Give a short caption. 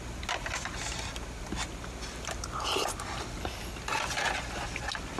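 Close-up eating sounds of a man eating yosenabe hot pot: chewing and biting in short, separate bursts.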